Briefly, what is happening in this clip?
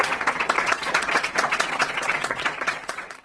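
Audience applauding, many people clapping at once.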